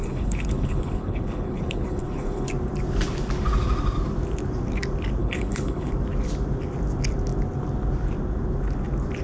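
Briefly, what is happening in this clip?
A black-and-white cat crunching dry kibble, with many small crisp crunches at irregular intervals over a steady low hum.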